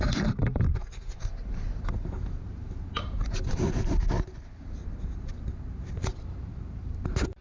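Camera handling noise: the microphone being rubbed and fumbled, with a low rumble and scattered knocks.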